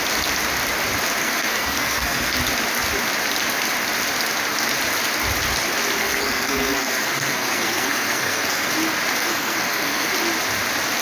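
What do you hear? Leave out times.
Heavy rain falling steadily, a dense even hiss of rain on the ground, foliage and roofs.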